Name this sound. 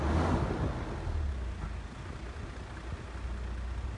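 wind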